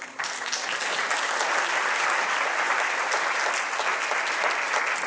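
Audience applauding, many hands clapping together, breaking out a moment in and holding steady.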